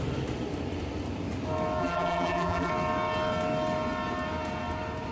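Container freight train with a diesel locomotive passing close by, a steady loud rumble of wagons on the rails. About one and a half seconds in, the locomotive's horn sounds a steady chord for about four seconds.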